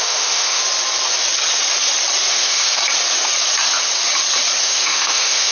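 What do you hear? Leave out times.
Sliced shallots, green chilies and whole spices sizzling in oil in a pressure cooker, with a wooden spatula scraping and stirring against the pan now and then.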